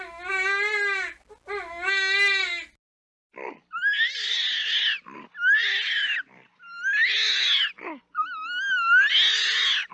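A deer bleating in a few wavering calls. After a brief pause an orangutan gives about six wailing calls, each roughly a second long, rising and then falling in pitch.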